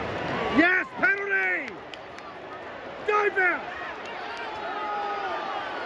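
Stadium crowd noise with individual spectators shouting over it: loud calls about half a second in, again near the middle, and a longer held shout near the end.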